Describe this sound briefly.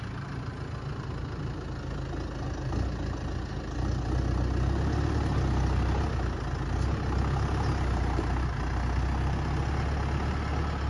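Diesel tractor engine running as the front loader works a compost pile.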